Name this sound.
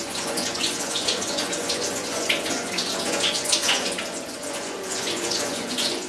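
water tap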